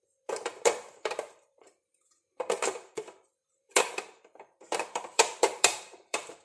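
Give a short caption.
Clicks and knocks of hard plastic as a hand vegetable chopper's green blade grid is lifted out and snapped back into the base and its hinged lid is handled, coming in scattered clusters of sharp taps.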